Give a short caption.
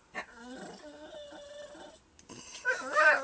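Dog whining in four long, drawn-out whines, most held steady on one high pitch: eager to get at a cockatoo it wants to play with.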